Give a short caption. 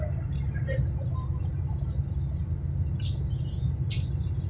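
Steady low rumble of a city bus's engine heard inside the passenger cabin.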